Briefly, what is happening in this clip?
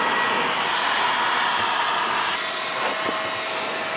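Small 24 V centrifugal turbine blower (70 mm, about 35,000 RPM) running at speed: a loud rush of air with a steady whine. A few light knocks here and there.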